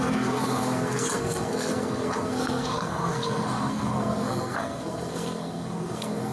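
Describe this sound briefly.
A passing motor vehicle's engine running and fading as it moves away, with a few faint clicks.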